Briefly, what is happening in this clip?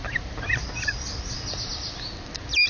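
Ospreys chirping at the nest: a quick run of short, rising whistled chirps, a faint higher twitter.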